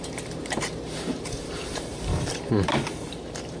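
A person chewing a mouthful of oatmeal muffin with soft, quiet mouth sounds and small clicks, and a hummed "hmm" about three quarters of the way through.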